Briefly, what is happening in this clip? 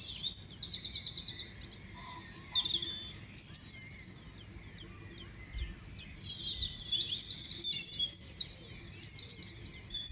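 Dawn chorus of songbirds. One nearby bird sings three long songs of fast high trills and rapidly repeated notes, with short pauses between them, over fainter birdsong in the background.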